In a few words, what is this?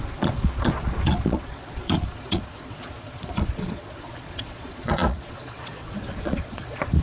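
wood knocks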